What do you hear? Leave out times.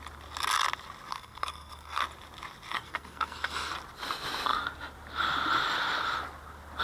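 Close handling noise: metal jigging lures clicking against each other and scraping in a fabric lure roll, and a neoprene glove with a wrist strap being pulled on, as a run of short clicks and a few longer scrapes.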